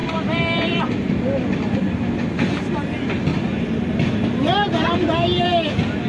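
Running noise of a passenger train at speed, heard through an open coach window or door, with the wheels clattering on the track. Voices call out twice over it, about half a second in and again near the end.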